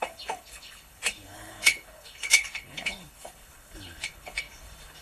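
Scattered sharp metallic clinks and taps from hands and tools working on a MAN diesel engine, with faint voices in the background.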